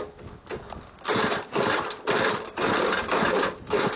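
Small moped being pedalled to start it: a rhythmic mechanical clatter from the pedal drive and turning engine, in bursts about twice a second beginning about a second in.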